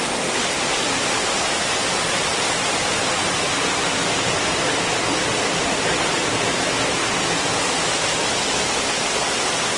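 Steady rush of water pouring through a watermill's race, a continuous even noise.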